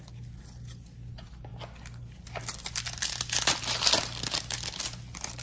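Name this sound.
card pack wrapper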